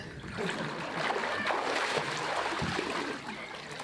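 Water splashing and sloshing in a baptism pool as a person is lowered backwards under the water and lifted out again, loudest about a second in and dying down near the end.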